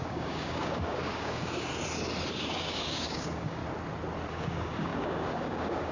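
A wooden stick scraping and dragging through damp sand as letters are drawn, with a few soft knocks of rubber-booted steps, over a steady background hiss. A louder scraping swish comes about one and a half seconds in and lasts about a second and a half.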